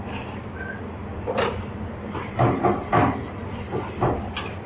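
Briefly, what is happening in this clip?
Hands pulling the guts out of a large swordfish's opened belly: soft wet rubbing and tearing of flesh against the steel counter, with scattered short knocks.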